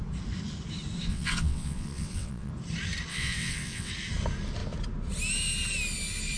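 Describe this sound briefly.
Small electric motor of an RC scale construction model whining in two bursts.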